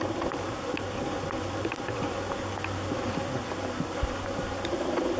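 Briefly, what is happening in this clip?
Flying insects buzzing steadily, with scattered faint clicks.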